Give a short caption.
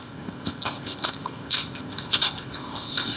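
Close-up chewing of cheese-covered nacho tortilla chips: about eight short, crisp crunches, irregularly spaced.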